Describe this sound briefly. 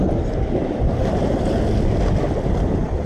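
Wind buffeting the microphone in a steady low rumble, over small waves washing against a concrete seawall.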